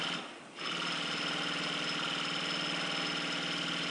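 S-310 double-face cashmere invisible-stitch sewing machine running while it stitches fabric: a brief run, a pause of under half a second, then steady running at an even speed.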